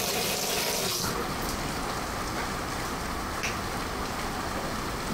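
Bathroom sink tap running water into the basin for about two seconds, then shut off. A faint click about three seconds in.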